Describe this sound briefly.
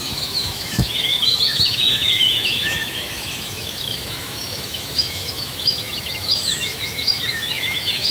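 Natural outdoor ambience: a dense chorus of small birds chirping and calling in rapid, high notes, over a faint background hiss.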